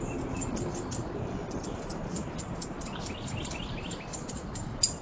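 Small birds chirping in quick, repeated high notes, with two sharp knocks close together near the end.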